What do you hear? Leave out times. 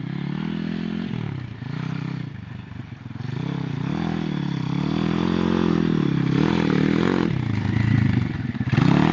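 Apollo RFZ pit bike's single-cylinder four-stroke engine revving up and down again and again as it is ridden hard.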